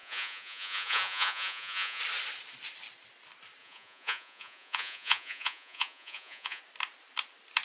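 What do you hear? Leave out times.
Small plastic and metal parts of a Soviet Agidel electric shaver being handled during disassembly: scattered light clicks and taps.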